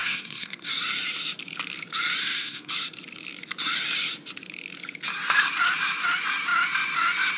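Small electric motor of a motorized toy car buzzing in short stop-start bursts. About four and a half seconds in it settles into running steadily with a warbling whine.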